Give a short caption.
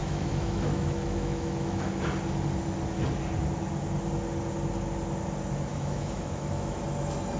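Inside a Siemens C651 metro car at a station: a steady hum of air conditioning and equipment.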